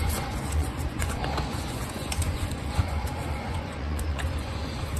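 Soft rustling and small clicks of paper bills and the clear plastic pockets of a cash-budget binder being handled, over a faint low hum.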